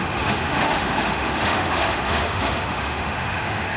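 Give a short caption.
Low-floor electric trams running on street track.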